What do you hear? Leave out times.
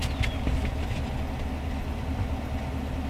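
Vehicle engine idling steadily with a low, even hum. Faint, short, falling bird chirps come now and then, with a couple of small clicks.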